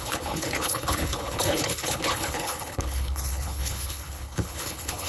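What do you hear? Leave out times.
Woven page-wire fencing being handled: irregular rustling and scraping of wire, with scattered sharp clicks and knocks.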